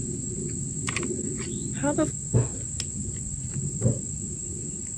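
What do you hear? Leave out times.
Steady high-pitched drone of summer insects, with a few light clicks as a drill bit is handled and fitted into a cordless drill's chuck.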